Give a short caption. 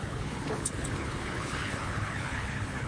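Steady low outdoor background rumble.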